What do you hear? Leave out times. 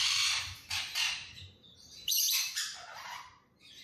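A pet lovebird calling over and over.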